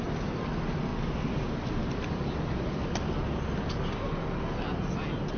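City street ambience: a steady rumble of traffic with passers-by talking in the background.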